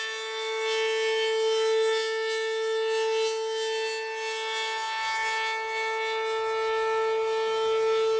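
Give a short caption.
ACA P-10 single-tone siren sounding a steady alert tone.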